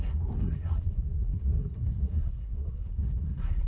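Low, steady rumble of a car driving slowly along a rough dirt track, heard from inside the cabin.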